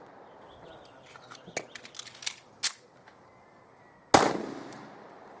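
A single handgun shot about four seconds in, sharp and loud, with an echoing tail that slowly fades. Before it come a few fainter sharp cracks, and the tail of an earlier shot is still dying away at the start.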